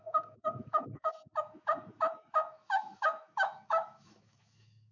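Hen turkey yelps made on a turkey call: a steady run of about a dozen soft yelps, roughly three a second, each note breaking from a higher to a lower pitch. The run stops about four seconds in. It is the soft opening yelping used to let a gobbler still on the roost know a hen is near.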